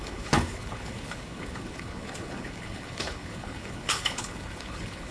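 Small model-excavator parts being handled and fitted by hand: a handful of light clicks and taps as plastic and metal pieces knock together, spaced irregularly, with two close together about four seconds in, over a steady low hiss.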